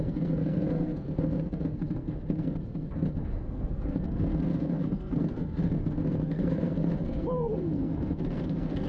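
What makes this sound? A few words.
roller coaster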